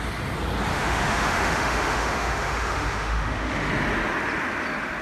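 Wind gusting through trees and grass, with wind buffeting the microphone as a low rumble. The gust swells about half a second in and eases off near the end.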